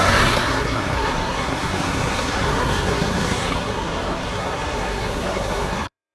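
Steady road noise of a vehicle moving along a road: a continuous low rumble with hiss, cut off briefly near the end.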